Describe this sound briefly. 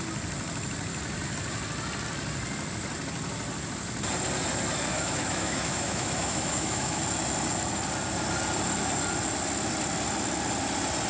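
Farm machinery engine running steadily.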